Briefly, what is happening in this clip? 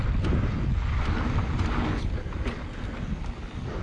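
Wind buffeting the microphone over the rumble of mountain-bike tyres on a dirt singletrack descent, with a few sharp rattles and clicks from the bike.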